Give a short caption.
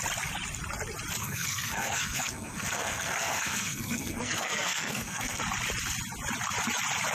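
Water sloshing and splashing as a person wades through waist-deep water gathering in a wet cast net, with water streaming off the mesh.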